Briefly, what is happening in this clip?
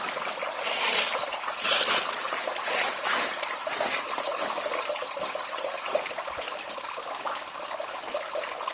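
Thin trickle of water falling from a rock ledge and splashing onto the rocks below, a steady light splashing.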